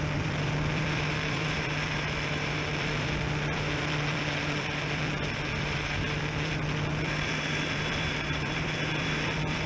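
RC plane's motor and propeller running steadily in flight, a constant low hum under a rush of wind noise on the onboard microphone.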